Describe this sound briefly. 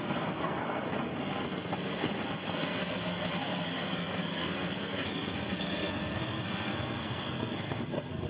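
Boeing 747 cargo jet's four turbofan engines at takeoff power as it climbs out overhead.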